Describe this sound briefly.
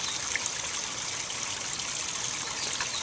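Small waterfalls of a backyard koi pond splashing and trickling steadily into the pond.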